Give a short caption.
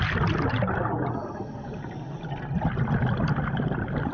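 Scuba diver breathing through a regulator underwater: a short hiss on each inhale.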